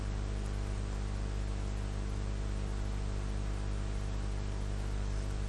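Steady electrical mains hum with an even hiss underneath, a constant background drone with no change.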